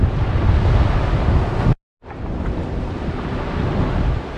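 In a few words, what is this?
ambient noise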